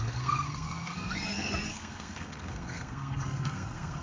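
Electric motor and drivetrain of a Pro-Line PRO-MT 4x4 1/10-scale RC monster truck whining as it drives over dirt, the pitch climbing about one and a half seconds in and then holding.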